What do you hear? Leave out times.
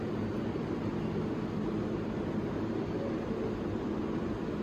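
R188 subway train moving through the station.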